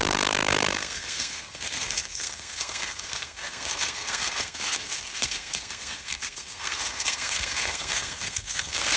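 An ultrasonic cleaner runs with a steady buzz that cuts off about half a second in. Then a paper towel rustles and crinkles as it rubs a rebuildable atomizer deck dry, with small scattered ticks.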